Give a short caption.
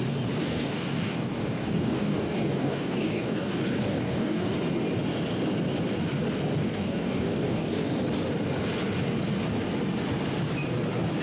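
Freight train wagons, car transporters and covered sliding-wall wagons, rolling steadily past: a continuous rumble of steel wheels on the rails with clickety-clack over the rail joints.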